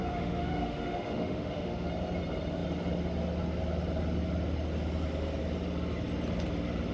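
Taipei Metro Bannan line train pulling in behind platform screen doors and slowing to a stop, a steady electric hum and whine over the rolling rumble of the train.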